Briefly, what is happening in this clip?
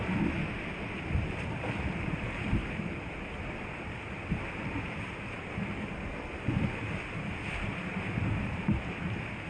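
Sea surf and whitewater washing and churning around a sea kayak, a steady hiss of foaming water with irregular low thumps.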